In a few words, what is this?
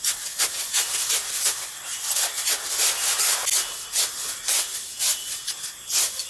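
dry vegetation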